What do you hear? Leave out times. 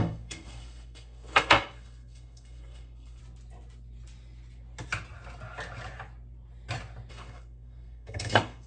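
Kitchen handling sounds: a series of separate knocks and clatters as containers, a strainer and a plastic lid are picked up and set down on the counter.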